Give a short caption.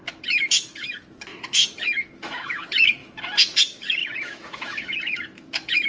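Budgerigars chattering and chirping without a break: a dense stream of short, sharp calls and warbling chatter.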